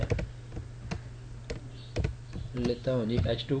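A few separate keystrokes on a computer keyboard, spaced irregularly, over a steady low hum.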